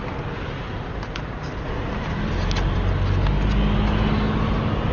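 Car cabin noise at freeway speed: a steady rush of tyre and road noise over a low rumble. A low hum comes in about halfway through, and the sound grows a little louder.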